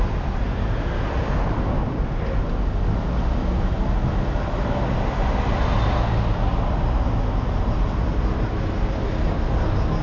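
Road traffic heard from a moving bicycle: a steady hum of passing cars, swelling about halfway through.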